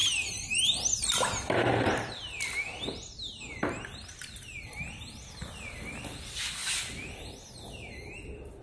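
Motorcycle alarm disc lock's siren sounding in repeated rising-and-falling sweeps while the lock is wet from immersion, still working after being under water. A loud splash about one and a half seconds in and another about three and a half seconds in as it goes back into the water; the siren stops about a second before the end.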